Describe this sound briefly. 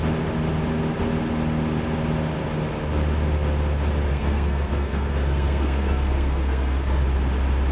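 Single-engine Cessna Skyhawk's piston engine and propeller droning steadily, heard inside the cabin.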